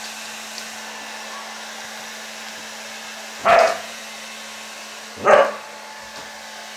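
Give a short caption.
Handheld hair dryer blowing steadily while a Siberian husky barks at it.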